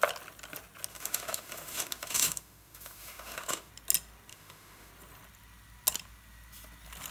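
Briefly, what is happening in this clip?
A hand stirring through a boxful of square chalk sticks, which clatter and click against one another in dense, irregular runs, with a few louder clacks and some rustling against the cardboard box.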